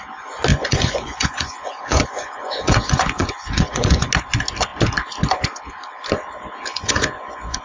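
Typing on a computer keyboard: irregular runs of individual keystrokes, some louder than others.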